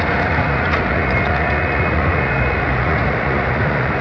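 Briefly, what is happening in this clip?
Diesel engine and hydraulics of a grapple demolition excavator running steadily.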